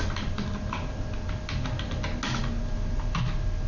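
Typing on a computer keyboard: a quick, uneven run of key clicks with a couple of heavier keystrokes.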